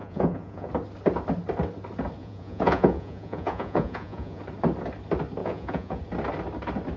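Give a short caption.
Washing machine drum tumbling with an iPhone 11 loose inside.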